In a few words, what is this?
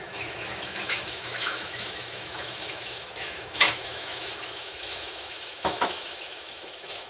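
water tap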